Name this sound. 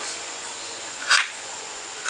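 knife chopping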